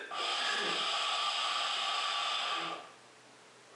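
A long, steady pull on a hookah hose: a hissing, breath-like rush of air drawn through the pipe for about three seconds, which then stops.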